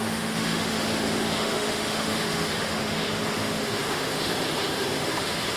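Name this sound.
tapir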